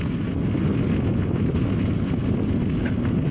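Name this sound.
wind noise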